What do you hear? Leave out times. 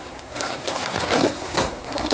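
Tent material being handled: irregular rustling and sharp clicks.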